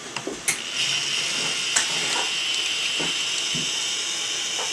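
An N scale model switcher locomotive running along the track: a few light clicks, then a steady high whine from its small electric motor and drive.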